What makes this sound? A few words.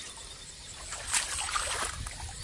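water splashing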